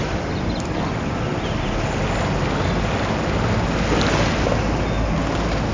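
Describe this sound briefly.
Wind buffeting an outdoor microphone: a steady low rumble, with a few faint light clicks of kitchen work over it.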